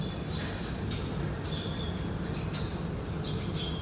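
A kick scooter rolling over a tiled floor, with faint, short, high squeaks about once a second.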